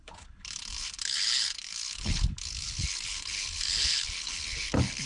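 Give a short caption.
Fishing reel being cranked in.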